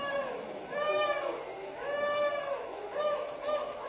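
A small stage dragon gives a string of about five pitched, animal-like cries that rise and fall. The longest comes about two seconds in, and two short ones close together come near the end.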